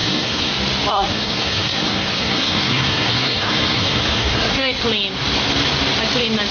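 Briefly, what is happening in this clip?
Meatballs frying in sunflower oil in a shallow pan, a steady sizzle that runs on without a break.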